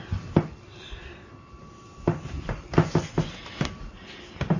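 A scattered series of light knocks and taps, about a dozen over a few seconds, in a quiet small room.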